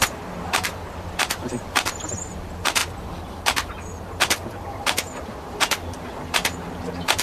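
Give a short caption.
Tokyo Marui Mk18 MOD.1 recoil-shock electric airsoft rifle firing single, slow, evenly paced shots.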